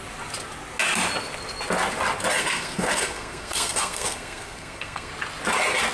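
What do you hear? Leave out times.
A metal spoon clinking and scraping against a cooking pot while soup is stirred, in scattered knocks that come in short clusters.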